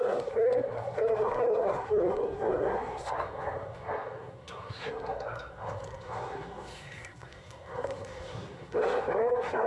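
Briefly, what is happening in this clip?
Dog barking and whining in repeated bouts, some whines sliding down in pitch.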